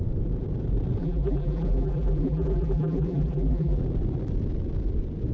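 Loud, steady low rumble with no distinct events.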